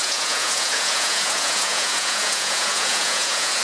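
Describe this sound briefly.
Hail mixed with rain falling steadily on a concrete patio and yard: an even hiss with a few sharper ticks.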